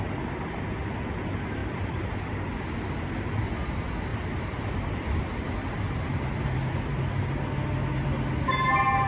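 A light rail train running along its track, heard from inside the car: a steady rumble of wheels on rail with a faint high whine, and a low hum that grows stronger about six seconds in. Near the end comes a short cluster of several high tones together.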